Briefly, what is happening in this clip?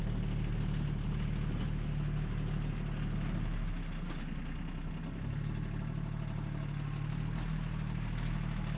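Compact tractor engine running steadily as the tractor drags a rear blade through asphalt millings.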